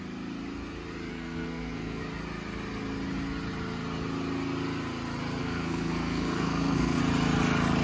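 Champion 8750-watt portable generator's gasoline engine running steadily, growing louder as it is approached.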